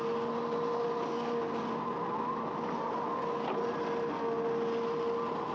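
Hitachi Zaxis 210F amphibious excavator running: a steady diesel engine drone with a constant hydraulic whine over it, and a few faint knocks.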